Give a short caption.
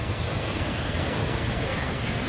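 Double-stack container well cars of a freight train rolling past: a loud, steady rumble of steel wheels on rail.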